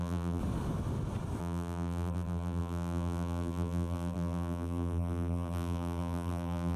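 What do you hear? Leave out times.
Steam locomotive C11 123 and its train rolling slowly through a yard, a steady rumble with wind buffeting the microphone.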